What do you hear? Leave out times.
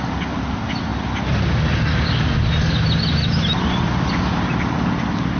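A faint click as the hammer of a scoped lever-action rifle is thumbed back.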